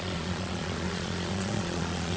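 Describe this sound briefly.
Motor-vehicle traffic from a nearby road.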